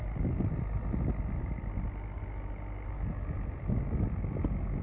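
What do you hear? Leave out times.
Diesel tractor engines working hard under load, pulling disc harrows packed full of soil; a loud, steady engine note with heavy low rumble.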